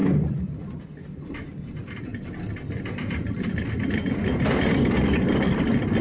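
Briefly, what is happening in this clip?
Vintage Mancha battery-electric mine locomotive running along the underground track: a steady rumble and clatter of its steel wheels on the rails, with small clicks throughout.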